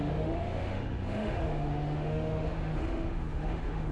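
Mitsubishi Pajero's V6 engine revving hard as the 4x4 pulls away from the start line, its pitch climbing over the first second, dipping and recovering about one and a half seconds in, then holding steady under load up the slope.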